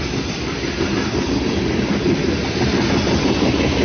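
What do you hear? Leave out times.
Coal train's gondola cars rolling past.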